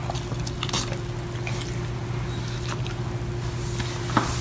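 Great Dane chewing a soft Pupperoni treat: faint, scattered mouth clicks and smacks over a steady low hum.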